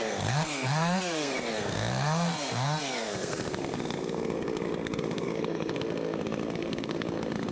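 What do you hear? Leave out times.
Two-stroke chainsaw limbing a fallen tree.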